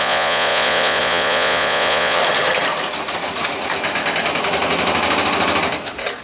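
Janome 12000 sewing machine stitching at a fast, steady speed, then stopping near the end.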